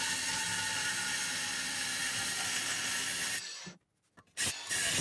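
Cordless angle grinder cutting through the steel shell of a hermetic refrigerator compressor: a steady, hissing grind. It stops for under a second about four seconds in, then starts again.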